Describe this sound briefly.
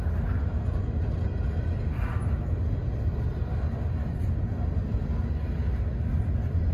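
A freight train's cars rolling past with a steady, heavy low rumble. Brief higher-pitched sounds rise over it a few times.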